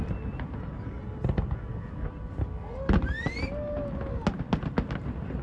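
Aerial fireworks bursting: a run of sharp bangs and crackles over a low rumble. The loudest bang comes about three seconds in, with a short rising whistle just after it.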